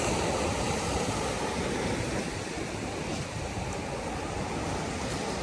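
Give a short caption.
Sea surf breaking and washing up over a concrete slipway, a steady rush of water.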